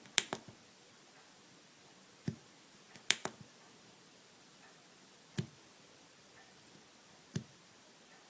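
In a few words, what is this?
joystick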